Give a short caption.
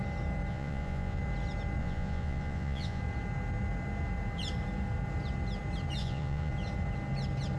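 Bird calls.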